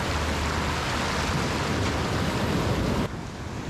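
Surf washing up on a sandy beach, with wind rumbling on the microphone. A little over three seconds in the sound drops abruptly to a quieter, softer wash of waves.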